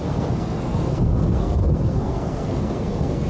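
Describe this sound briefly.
Thunderstorm picked up by a CCTV camera's microphone.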